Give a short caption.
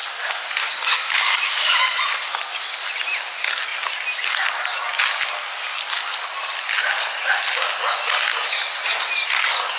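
Crickets chirping in a steady high-pitched drone, with irregular footsteps on a path and a few short bird chirps.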